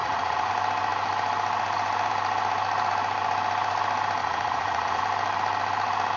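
Film projector running: a steady, fast mechanical clatter over a low hum.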